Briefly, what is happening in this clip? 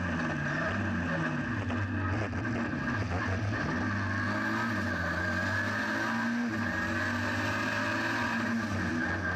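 Renault 5 GT Turbo's tuned 1.4-litre turbocharged four-cylinder engine, about 220 hp, heard from inside the cabin while the car is driven hard on track. The revs climb and drop again and again through gear changes.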